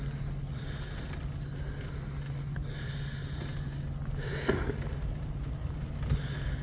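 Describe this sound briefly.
Bicycle in motion: a steady low rumble.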